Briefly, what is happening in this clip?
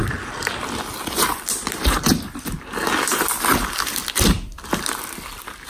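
Hands kneading and stretching glossy slime with clay and glitter mixed in: a dense stream of sticky squelches and small crackling pops.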